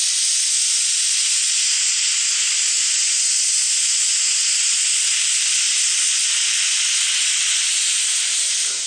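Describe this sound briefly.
Steam hissing loudly and steadily from a narrow-gauge steam tank locomotive standing with its train.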